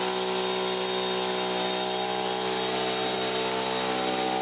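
Air compressor motor running steadily: an even buzzing drone with a thin high whine over it, as it supplies the air hose being used on the tyres.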